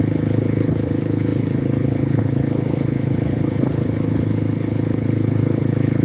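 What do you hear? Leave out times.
Dirt bike engine running steadily under way.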